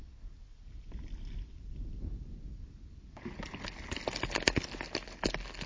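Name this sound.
cast net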